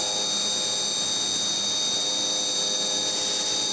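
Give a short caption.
CNC vertical machining centre milling a billet aluminium inlet manifold.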